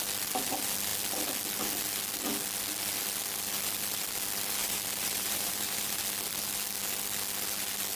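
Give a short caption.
Steady hiss and low electrical hum of a live broadcast feed from a large hall, with faint distant voices now and then.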